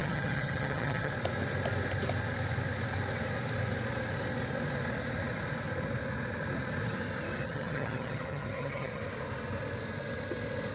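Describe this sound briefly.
Remote-control model Cat 336D excavator running steadily while it digs and loads soil, a continuous engine-like hum.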